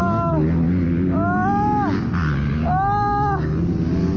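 KTM SXF 250 four-stroke single-cylinder motocross engine running and revving up and down on the track, heard onboard. Three short rising-and-falling whines sit above it.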